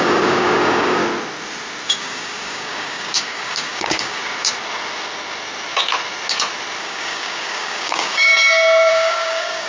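Spatula knocking against a nonstick frying pan while pointed gourd pieces are stirred: a dozen or so light, separate knocks, then near the end a clang that rings briefly with a clear metallic tone.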